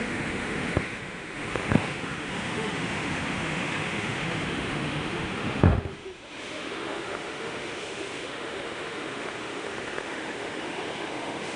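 Water rushing steadily over a small concrete weir into a pool, with a sharp knock about five and a half seconds in.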